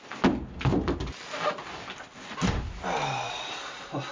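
Heavy wooden thuds of boots and body weight on the plywood floor and bunk of a trail shelter, three loud knocks in under three seconds. Then a rustling stretch as someone settles onto the bunk's sleeping pad.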